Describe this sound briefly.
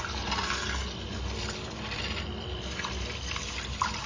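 Handheld milk frother whisking a thin, watery batter in a glass bowl: a steady wet swishing and sloshing of liquid.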